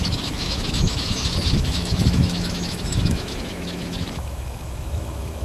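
A large flock of migratory songbirds taking flight together: a dense din of many overlapping chirping calls that thins out about four seconds in. Low rumbling and thumping runs underneath.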